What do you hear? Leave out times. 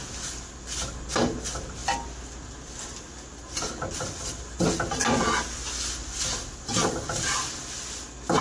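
Wooden spatula and wooden spoon scraping and knocking against a frying pan while stir-frying crumbled seasoned laver.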